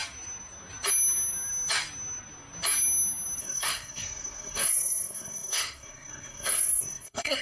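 Mechanical pyramid metronome ticking steadily, a little under once a second, each tick with a thin high ringing tone behind it. The ticking cuts off abruptly near the end.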